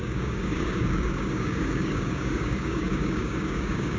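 Steady low rumble with hiss, even throughout, with no distinct event in it.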